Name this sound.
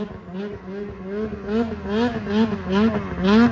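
snowmobile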